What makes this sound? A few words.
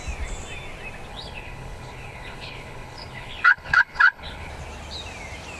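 turkey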